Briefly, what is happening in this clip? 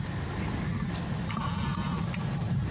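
Short high chirps of small birds, repeated several times, over a steady low rumble of wind on the microphone.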